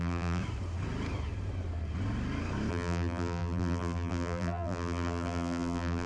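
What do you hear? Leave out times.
Can-Am Outlander 570 XMR ATV's V-twin engine running under load in four-wheel drive, revs rising and falling as it climbs.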